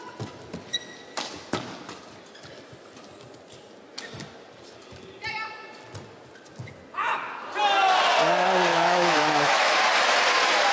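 Badminton rally: sharp racket hits on the shuttlecock with shoe squeaks on the court. About seven and a half seconds in, the arena crowd cheers and shouts loudly as the point is won; the cheering cuts off suddenly near the end.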